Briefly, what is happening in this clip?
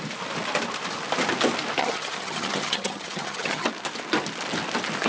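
Large hailstones pelting down: a dense steady hiss with many sharp, irregular clacks as stones strike parked cars and a wooden deck railing.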